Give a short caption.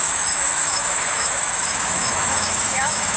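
Steady, high-pitched insect trilling, with a fainter insect call pulsing at an even beat underneath.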